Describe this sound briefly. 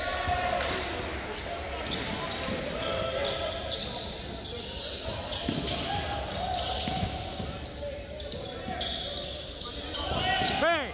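Indistinct voices and a basketball bouncing on a hardwood gym floor, echoing in a large hall.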